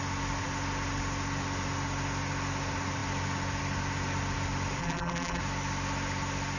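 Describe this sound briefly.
Touchless automatic car wash machine running: a steady mechanical hum with several held tones over the hiss of high-pressure water spraying onto the car.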